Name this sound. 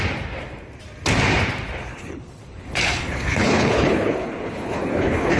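fireworks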